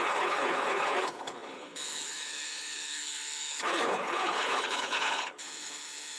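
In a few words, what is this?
engine starter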